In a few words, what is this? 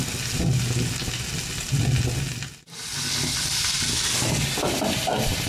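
frying food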